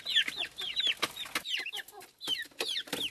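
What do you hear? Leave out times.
Chickens in a coop: many young chicks peeping rapidly in short falling cheeps, with some clucking from hens.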